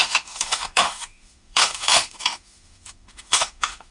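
Plastic parts of a Salter kitchen scale's casing clicking and knocking against each other as they are handled and fitted together: a run of irregular sharp clicks and clatters, the loudest about halfway through.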